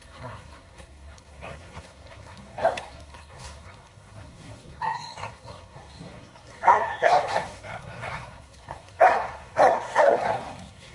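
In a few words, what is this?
dog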